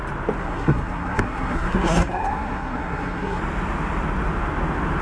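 Steady low rumble of a car engine idling, heard from inside the cabin, with a few faint knocks.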